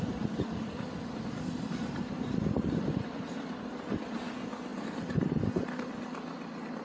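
City street traffic: cars and other vehicles passing on the road beside the sidewalk, with a couple of louder swells as vehicles go by.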